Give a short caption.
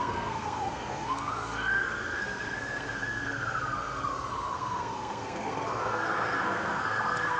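Ambulance siren on a wail.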